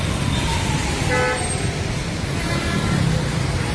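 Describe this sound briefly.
Road traffic driving through a flooded street: a steady rumble of car and motorcycle engines with the wash of tyres through standing water.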